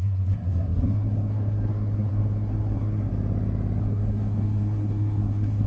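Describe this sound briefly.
Cold-started 1968 Chevelle engine idling, running rough on only about six of its cylinders.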